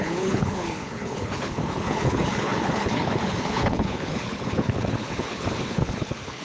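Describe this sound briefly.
Passenger train running at speed, with wheels clattering over the track and wind noise.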